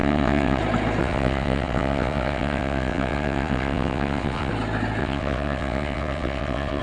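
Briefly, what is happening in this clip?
SDLG compact crawler excavator's diesel engine running steadily as the machine works in the mud, a constant low engine hum with light clatter over it.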